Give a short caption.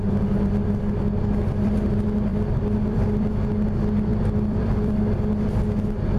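Scania OmniCity single-deck bus under way, heard from inside the passenger saloon: steady diesel engine and road noise.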